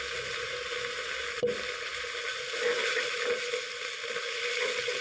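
Chaya (Mexican tree spinach) stir-frying in a granite-coated wok with oyster sauce, sizzling steadily while a metal spatula stirs and scrapes through the leaves. One sharp tap about a second in.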